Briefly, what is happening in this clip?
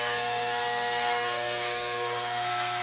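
Corded electric hair clippers fitted with a number-one guard, buzzing steadily as they cut short hair on the side of the head.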